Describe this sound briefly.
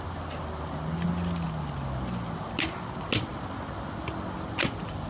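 Hatchet blade striking and splitting pine firewood: about a dozen sharp, separate knocks at an uneven pace, some in quick pairs.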